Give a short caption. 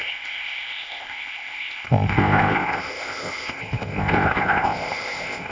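Scuba regulator breathing heard underwater: six rumbling bursts of exhaled bubbles, with short high-pitched hissing inhalations between them. A faint steady high whine runs underneath.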